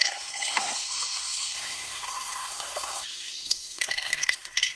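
Carbonated black tea soda poured from a bottle over ice into a glass, with a steady fizzing pour for about three seconds. Then ice clicks and clinks as the drink is stirred.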